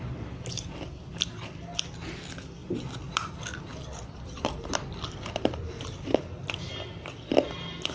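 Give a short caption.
A dry fired-clay diya (terracotta oil lamp) being bitten and chewed, with many sharp, irregular crunches over a low steady hum.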